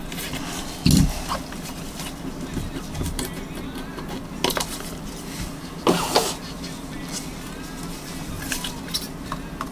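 Sparse handling noises from trading-card packaging and plastic card holders: a sharp knock about a second in, then a few fainter clicks and rustles.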